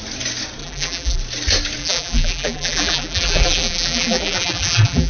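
Crinkling and rustling of plastic card packaging as trading cards are handled, with irregular small clicks and two sharp clicks close together a little before the middle.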